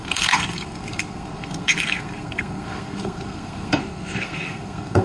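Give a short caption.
Eggs cracked on a hard edge into a wooden bowl.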